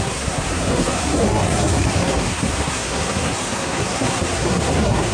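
Ocean surf washing ashore, with wind buffeting the microphone; the noise swells and eases with the waves.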